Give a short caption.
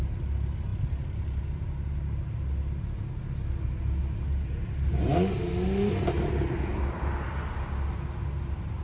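A convoy of sports cars, among them a Ferrari and Porsche 911 convertibles, driving past: engines revving up and down as they accelerate away.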